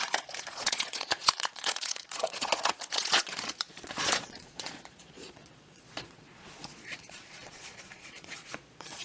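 Foil booster pack wrapper crinkling and tearing as it is opened, a dense crackle for about the first four seconds. After that come fainter ticks and rustles of the cards being handled.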